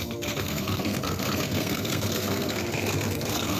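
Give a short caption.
Casters of a wheeled flight case rolling and rattling steadily over rough concrete as it is pushed along.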